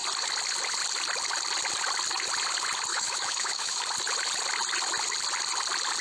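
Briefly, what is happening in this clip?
Aquarium air bubbler: a steady, even wash of bubbling water with a fine continuous crackle of small bubbles.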